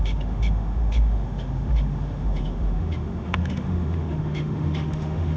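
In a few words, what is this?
prairie dog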